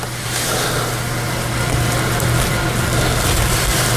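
A steady low hum under faint handling noise and small ticks as a thin steel dropper-post cable is fed by hand through a small fitting, with one sharp click right at the start.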